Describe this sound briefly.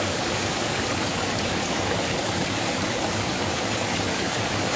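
Creek water flowing, a steady, even rush of running water.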